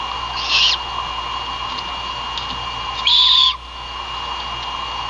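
Great horned owlet giving short raspy begging screeches, twice, the second louder, over a faint steady background drone.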